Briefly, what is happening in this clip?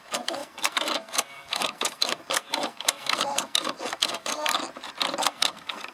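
Plastic spinning lion-mane toy clicking rapidly as it is spun by hand.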